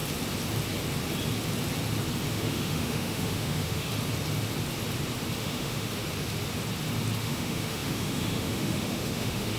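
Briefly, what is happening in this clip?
Steady rain falling, an even hiss.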